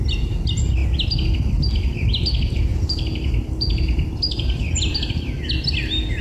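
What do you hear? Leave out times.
Small birds chirping.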